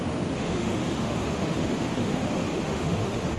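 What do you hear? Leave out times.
Steady rush of a shallow mountain stream flowing over rocks.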